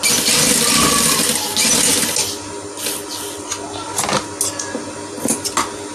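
Sewing machine running a short seam for about two seconds, then stopping, followed by a few scattered light clicks.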